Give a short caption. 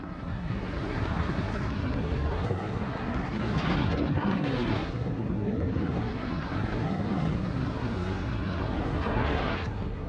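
Wind rushing and buffeting over the microphone while flying under an open parachute.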